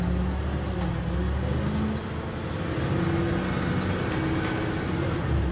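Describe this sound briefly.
Campus transit bus running, heard from inside the cabin: a steady low engine drone and road rumble, its pitch drifting as the bus changes speed, with light scattered rattles.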